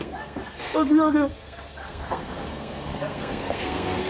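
Pressure washer spraying water onto a metal grating, a steady hiss that builds and grows louder through the second half.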